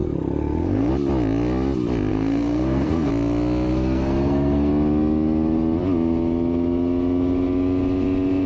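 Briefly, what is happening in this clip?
A Daytona 190 four-valve single-cylinder pit bike engine accelerating at full throttle.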